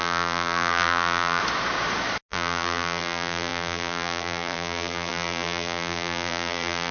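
Steady rushing noise without any tone or rhythm, cut by a sudden total dropout for a split second about two and a half seconds in.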